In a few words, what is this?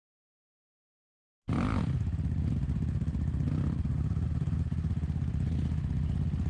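motorcycle engine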